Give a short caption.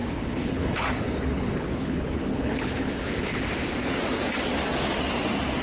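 Leaf rake drawn through shallow floodwater and soggy leaves over a clogged storm-drain grate, clearing the clog.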